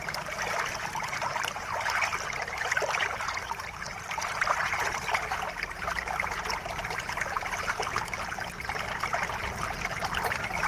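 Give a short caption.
Fast-forwarded sound of a screwdriver backing out the bottom-case screws of an HP 14 laptop, with hands handling the plastic case: a dense, steady patter of small clicks and scrapes.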